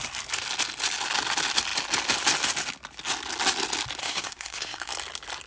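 Clear plastic bank bag of £2 coins crinkling as it is handled and opened by hand. It starts suddenly just after the beginning, with brief pauses about three seconds in and near the end.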